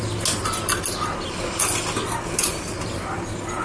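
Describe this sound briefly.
Scattered sharp, snipping clicks from budgerigars pecking and climbing about a wire cage.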